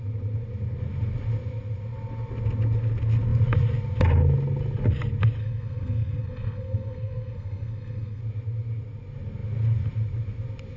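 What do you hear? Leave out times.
Ferry engines running with a steady low drone, mixed with wind buffeting the camera microphone on the open deck.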